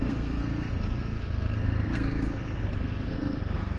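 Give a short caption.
Dirt bike being ridden, its motor running with a pitch that shifts as the throttle changes.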